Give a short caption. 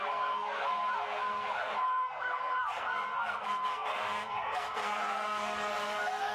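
Several fire truck sirens sounding at once.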